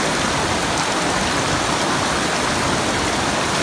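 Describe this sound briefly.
Brown floodwater rushing and pouring over a rocky cascade: a loud, steady rush of water.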